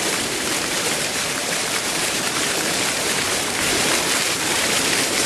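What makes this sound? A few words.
water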